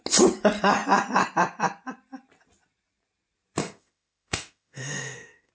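A man laughing: a loud breathy burst, then a run of about ten quick "ha" pulses, about four a second, that fade out. A little later come two sharp clicks and a short soft breathy sound.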